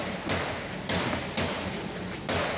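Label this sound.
packing work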